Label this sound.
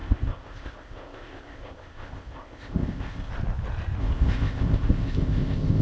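wind noise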